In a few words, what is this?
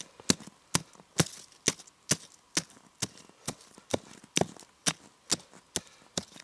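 hatchet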